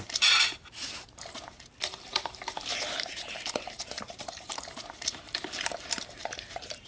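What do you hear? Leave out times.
A large dog eating off plates on a dining table: wet chewing and lapping, with dishes and cutlery clinking and scraping.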